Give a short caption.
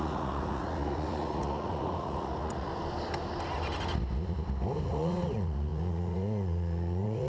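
A steady rush of freeway traffic and wind.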